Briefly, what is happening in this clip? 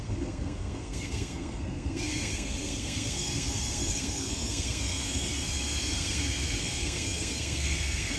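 Sydney Trains double-deck electric train passing, with a steady rumble and a high squeal from its wheels on the rails.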